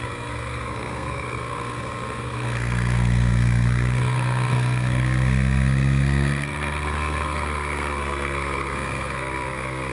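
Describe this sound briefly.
Paramotor engine and propeller running steadily in flight, heard from the pilot's harness, its pitch wavering slightly.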